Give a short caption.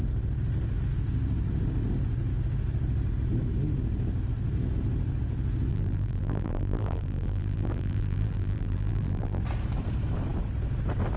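Motorcycle engine idling steadily.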